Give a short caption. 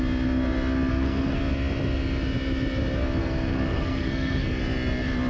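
2020 Kawasaki Ninja 400's parallel-twin engine running at highway speed, its pitch shifting up and down a few times with the throttle, under heavy wind rush on the microphone.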